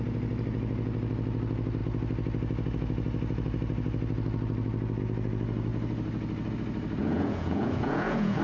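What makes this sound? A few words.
motorcycle engine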